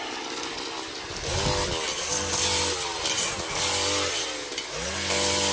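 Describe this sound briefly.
Petrol brush cutter running while mowing tall grass.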